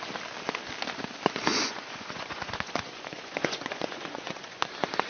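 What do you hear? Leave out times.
Rain pattering close by, on a waterproof jacket and tarp: a steady haze of many small taps.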